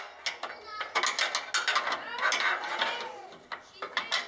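Small socket ratchet wrench clicking in short runs with brief pauses as it turns a nut on a bolt.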